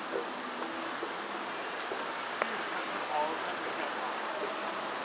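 Water of an indoor decorative fountain running steadily, with faint voices in the background.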